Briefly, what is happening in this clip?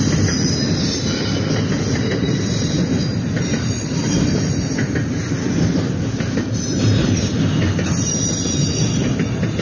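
CSX double-stack intermodal train, container-laden well cars rolling past at speed: a steady rumble of steel wheels on rail, with high-pitched wheel squeal that swells and fades.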